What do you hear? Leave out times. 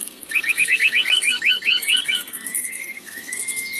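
Birds calling: short fast trills and runs of quick rising chirps.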